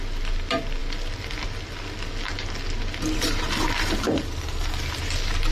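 Macaroni with scrambled egg and onion stir-fried in a steel pan: a slotted steel spoon scraping and clinking against the pan now and then over a steady light sizzle.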